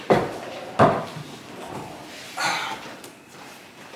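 Two sharp knocks about two-thirds of a second apart, then a short rustle about a second and a half later.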